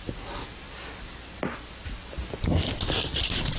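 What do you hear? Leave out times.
Tracing paper being handled and lifted off a wooden board, rustling and crinkling in several bursts, after a single sharp tap.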